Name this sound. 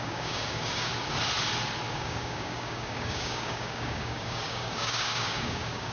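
breathing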